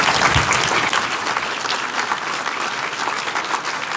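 Audience applauding, many hands clapping, easing off slightly toward the end. A brief low thump about half a second in.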